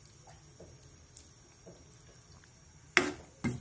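About three seconds of near quiet, then two sharp metallic clanks with a short ring, about half a second apart: a stainless steel utensil knocking against the cooking pot.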